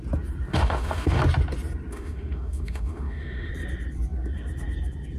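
Handling noise from a cardboard-cased eyeshadow palette: a short rustle and scrape with a knock about half a second in, over a low background hum.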